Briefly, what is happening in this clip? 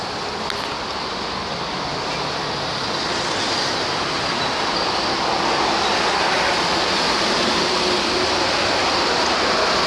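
Steady rushing noise that slowly grows a little louder.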